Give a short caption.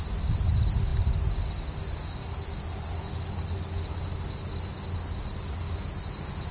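A chorus of crickets chirping steadily, a continuous high-pitched trill with no breaks.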